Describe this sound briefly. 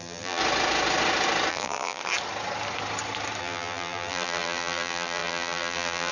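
Plastic toys being crushed under a slowly rolling car tyre, with bursts of sharp cracks and crunches a few times, over the car's engine running steadily at idle. The engine hum changes abruptly several times between separate takes.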